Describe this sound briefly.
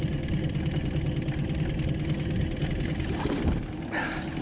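Boat motor running steadily with a low rumble.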